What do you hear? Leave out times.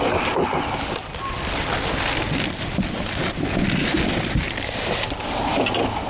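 Rustling and crackling of harvested garlic plants' long leaves and stems as they are gathered up and laid in a wheelbarrow, with scattered light knocks and clicks.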